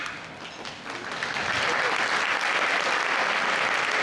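Audience applauding in a concert hall, swelling over the first two seconds into steady clapping.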